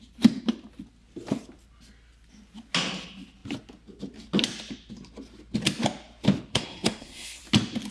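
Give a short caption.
Plastic cowl panel below a car's windscreen being fitted by hand: irregular clicks, taps and knocks as the panel is seated and its clips pressed home, with a few scraping rustles of plastic.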